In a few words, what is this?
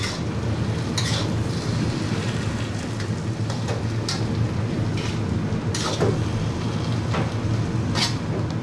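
spatula in pot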